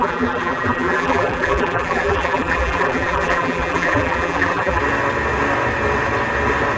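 Electric mixer motor running steadily as it mixes a soft roll dough, a constant hum and whine with a higher whine joining about a second in.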